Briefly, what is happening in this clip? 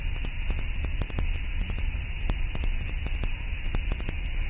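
Diesel locomotive running along the line, a loud steady low rumble heard from on board.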